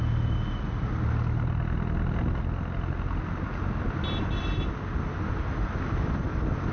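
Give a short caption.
Ford Aspire TDCi turbodiesel's partial free-flow exhaust running at the tailpipe as the car drives, with tyre and road noise.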